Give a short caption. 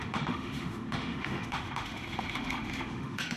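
A utensil stirring a thick mixture of crème fraîche, mustard and grated gruyère in a bowl, with irregular clinks against the bowl over a steady low hum.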